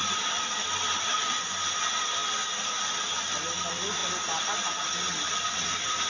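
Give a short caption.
Large vertical band saw of a sawmill running and ripping lengthwise through a log: a loud, steady hiss of the cut with a constant high whine from the blade.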